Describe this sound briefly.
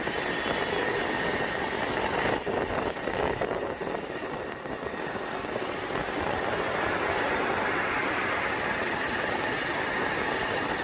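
Steady rush of wind and road noise on a motorcycle riding along at about 45 km/h, with no separate clear sound standing out.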